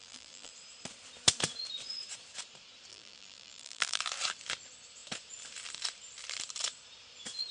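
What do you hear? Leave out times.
Husk sheaths being torn and stripped off a freshly cut bamboo shoot with a machete: a series of tearing crackles and knocks of the blade on the shoot.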